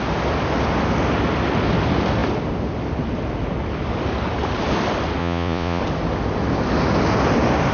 西子灣海水浴場, Kaohsiung County - Beach
Sound of the waves, Beach
Zoom H2n MS+XY
Kaohsiung City, Taiwan, 22 November 2016, ~15:00